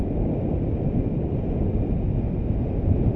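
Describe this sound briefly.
Airflow buffeting a GoPro's microphone as a paraglider flies: a loud, steady, low wind rumble with small rises and falls.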